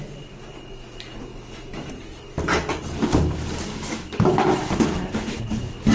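A cardboard box and the grey plastic toilet drain adapter inside it being handled, its flaps pulled open. Quiet at first, then irregular rustling and knocking from a few seconds in, with a sharper knock near the end.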